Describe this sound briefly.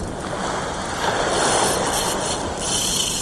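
Small waves washing and breaking on a sandy beach, with wind on the microphone.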